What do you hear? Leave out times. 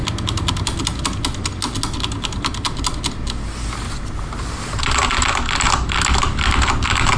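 Fast, continuous typing on an MK870 custom mechanical keyboard, with dense keystroke clicks broken by a few short pauses.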